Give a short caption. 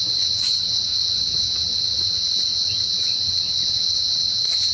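Steady high-pitched chorus of crickets, one unbroken trill, with a few scattered sharp clicks.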